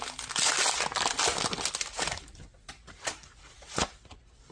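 Foil Pokémon TCG booster pack being torn open: a loud crinkling rip from about half a second in, lasting about a second. After it come scattered small clicks and rustles as the wrapper and cards are handled, with one sharper click near the end.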